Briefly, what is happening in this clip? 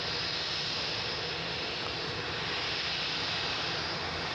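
Boeing 787's twin Rolls-Royce Trent 1000 turbofan engines running at taxi power as the airliner taxis onto the runway for takeoff. A steady jet engine roar and whine that grows gradually louder as the plane comes closer and turns.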